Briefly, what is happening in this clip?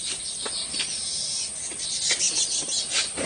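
Jet engine rumble from an Airbus A320 airliner rolling out after landing.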